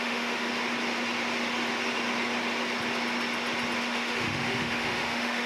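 Metal lathe running steadily with a constant motor hum and whirr, spinning a brass steam-whistle valve body while a flat valve-seat cutter in the tailstock is fed gently toward the seat. A brief low rumble comes a little past four seconds in.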